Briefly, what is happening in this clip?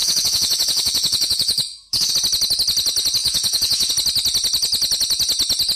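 Crested jay (cililin) calling with a loud, tight, rapid rolling rattle. It comes in three long bouts.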